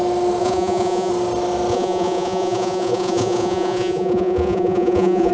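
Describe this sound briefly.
Single-ended drum sander running with a steady hum, sanding a hardwood veneer slice that is still oversized down to thickness, with a hiss of abrasive on wood.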